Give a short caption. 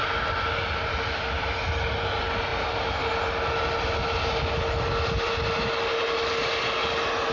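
Ryanair Boeing 737 MAX 8-200's CFM LEAP-1B jet engines at taxi power: a steady whine over a continuous jet rush, growing slowly louder as the aircraft comes closer.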